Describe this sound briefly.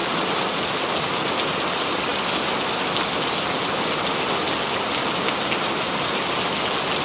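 Steady rain falling: an even, unbroken hiss with a fine patter of drops.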